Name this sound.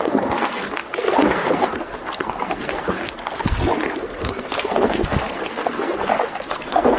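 kayak paddle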